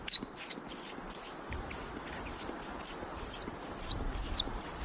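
A bird calling a rapid series of high, arching chirps, about three a second, that stops just before the end.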